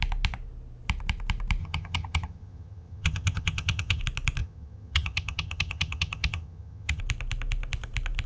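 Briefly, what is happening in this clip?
Typing on a custom 60% mechanical keyboard: lubed and filmed Durock T1 tactile switches with Durock stabilizers, on an aluminium plate in an aluminium Tofu60 case dampened with shelf liner, under KPRepublic keycaps.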